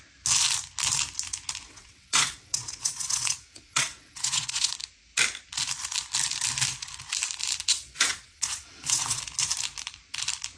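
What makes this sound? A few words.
candies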